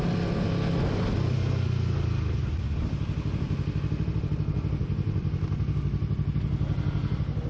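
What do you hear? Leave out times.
Motorcycle engine running under way, its pitch rising and falling several times with throttle and gear changes.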